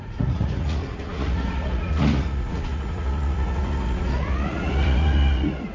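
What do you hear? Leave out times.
Autocar ACX garbage truck running, with clanks and two short hissing bursts.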